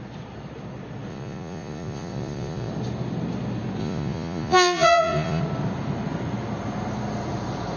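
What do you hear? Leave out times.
Yellow SNCF works train passing close below.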